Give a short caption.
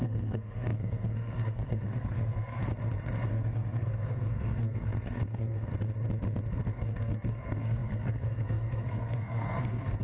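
Steady low rumble of wind and riding vibration on a handlebar-mounted GoPro Hero 2 as a bicycle rolls over wet city pavement.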